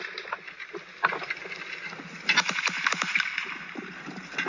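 Irregular scuffing footsteps on dry dirt mixed with rustling and handling knocks, as a person runs with a handheld camera.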